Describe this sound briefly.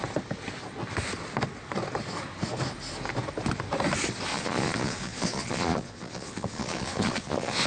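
A pleated cabin air filter being pushed and worked into its plastic housing under the dashboard: irregular scraping and rubbing with many small plastic knocks and clicks.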